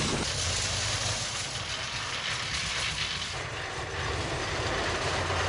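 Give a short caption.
Snow-sweeper tram (sasara broom car) running along the rails, its rotating bamboo brooms flinging snow off the track. It makes a steady rushing noise that grows louder as it approaches.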